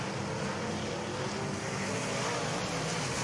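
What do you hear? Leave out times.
A field of dirt-track modified race cars running at speed, their V8 engines blending into one steady loud drone.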